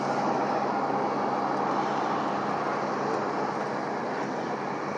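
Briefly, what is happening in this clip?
Jet airliner engine noise: a steady rush with a faint whine on top.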